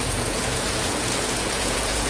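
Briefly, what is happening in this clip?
Cluster beans frying in oil in a pan, a steady light sizzle with faint crackles.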